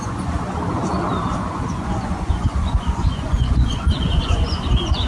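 Small birds chirping in the distance, with a short high trill in the second half. Under them a low, uneven rumble that grows louder near the end.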